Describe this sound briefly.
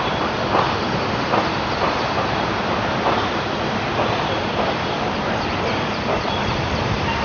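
LNER Class D49 4-4-0 steam locomotive No. 62712 'Morayshire' rolling slowly into the platform, its wheels clicking irregularly over rail joints and pointwork.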